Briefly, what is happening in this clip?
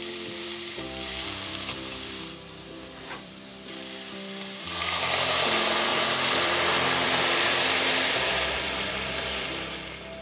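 Sliced mushrooms and chopped aromatics sizzling in oil in a stainless steel sauté pan, stirred with a spatula.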